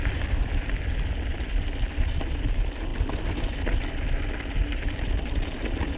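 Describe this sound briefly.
Mountain bike rolling over a loose, stony dirt trail: the tubeless tyres crunch on gravel and the bike makes many small clicks and rattles, over a steady low rumble of wind buffeting the microphone.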